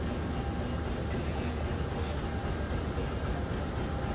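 A KAI CC201 diesel-electric locomotive's diesel engine running steadily as the locomotive rolls slowly forward, a continuous deep low rumble.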